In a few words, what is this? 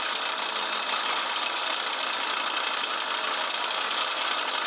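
drill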